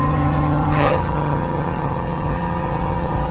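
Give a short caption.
Cammed 370-cubic-inch LS V8 pickup engine accelerating through the gears of its 4L80E automatic, heard from inside the cab.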